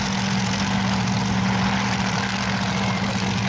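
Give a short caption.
Slingshot dragster's engine idling steadily, an even pitched rumble with no revving.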